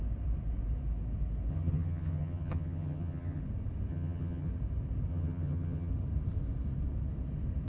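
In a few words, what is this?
ambient noise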